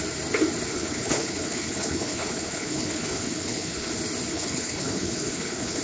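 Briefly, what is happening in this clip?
A pan of turmeric-and-salt water with cauliflower florets heating on a gas burner, with a steady hiss as it comes to a simmer.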